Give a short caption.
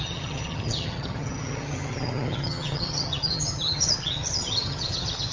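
Songbirds calling from bare treetops.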